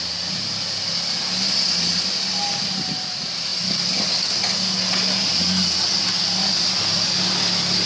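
Rock crawler's engine running at low revs as the buggy crawls over rock ledges, its steady low note getting louder and softer a few times.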